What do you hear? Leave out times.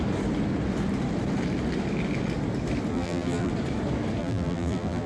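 Station platform ambience: a steady low rumble from a standing SJ X2000 high-speed train, with passengers moving about and wheeling suitcases past, and a few light clicks.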